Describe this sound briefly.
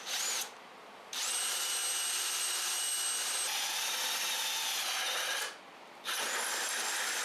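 Cordless drill boring holes through a quarter-inch steel bracket held in a C-clamp.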